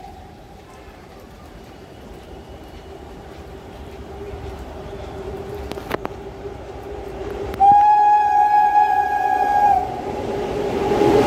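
Indian Railways electric locomotive hauling an express train, approaching at speed. About seven and a half seconds in its horn sounds one steady blast of about two seconds. The rumble of the oncoming train then grows louder as it nears.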